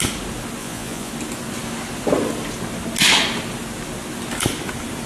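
Three sharp clicks spread over a few seconds, the second the loudest, with a softer knock just before it, over a faint quiet-room background.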